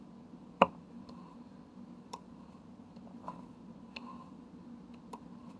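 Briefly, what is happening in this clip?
About six short, sharp clicks at irregular intervals.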